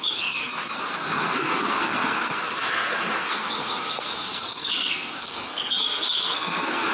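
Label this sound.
birds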